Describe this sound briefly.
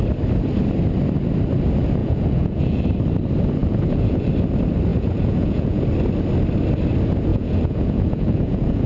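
Motorcycle riding at road speed: a loud, steady low rumble of wind buffeting the bike-mounted camera's microphone, with the motorcycle's engine running beneath it.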